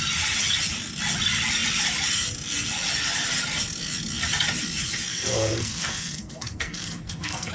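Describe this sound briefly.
Frostbite Diesel 1000 ice-fishing reel cranked steadily.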